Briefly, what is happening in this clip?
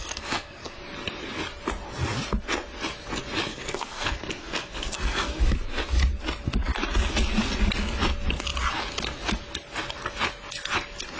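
A person chewing mouthfuls of matcha-dusted shaved ice: a dense, steady run of crisp crunches and cracks as the ice breaks between the teeth.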